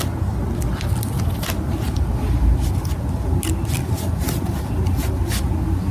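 Paper cards being handled: faint rustling and scattered small clicks, with one sharper click about one and a half seconds in.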